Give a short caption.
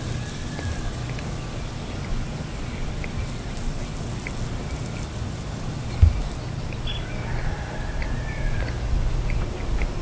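Outdoor ambience.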